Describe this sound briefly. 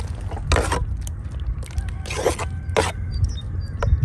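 A metal skimmer scraping cream out of a metal frying pan and clinking against the cooking pot.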